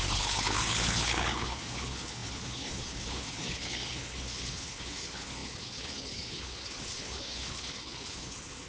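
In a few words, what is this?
truck engine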